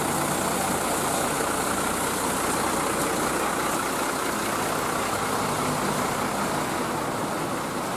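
Coach bus idling while parked: a steady low engine drone under a constant rushing hiss, easing slightly near the end.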